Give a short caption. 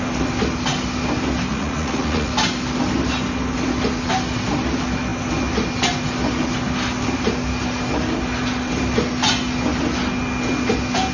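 Horizontal premade-bag bread packaging machine running: a steady hum under a continual, irregular clatter of metallic clicks and clacks from its moving parts.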